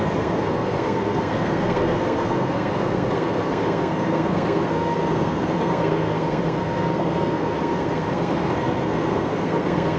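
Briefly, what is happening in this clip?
London Underground Metropolitan line A stock train standing at a subway platform, its equipment giving a steady hum with a thin high tone.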